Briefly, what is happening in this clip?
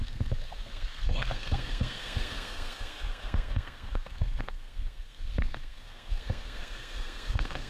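Small sea waves washing and foaming over shoreline rocks.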